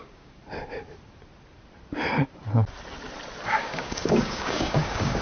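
A few short, faint sounds in a quiet room. About three seconds in, an abrupt change to the steady rush of a flowing stream, with a few light knocks over it.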